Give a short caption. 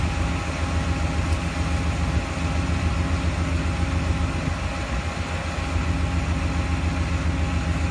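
Car engine idling steadily, a low, fast, even pulse that does not change.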